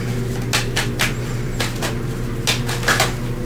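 A deck of tarot cards being shuffled by hand: several short, separate snaps and taps of the cards at irregular moments, over a faint steady hum.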